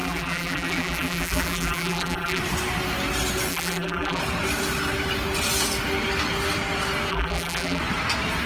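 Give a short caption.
Bombardier M7 electric multiple unit pulling out.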